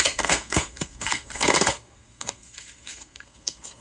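A tarot deck shuffled by hand: a quick run of card clicks and slaps for about two seconds, then only a few faint clicks as cards are handled.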